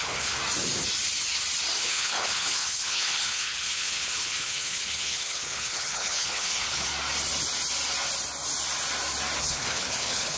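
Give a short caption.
Dry ice (CO2) blaster nozzle firing a steady, loud hiss of compressed air and dry ice pellets against the steel chassis and front suspension of a 2003 Toyota Land Cruiser. The blast has a few brief surges as the nozzle is moved over the parts.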